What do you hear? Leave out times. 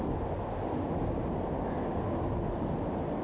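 Steady rumble of road traffic crossing the bridge overhead.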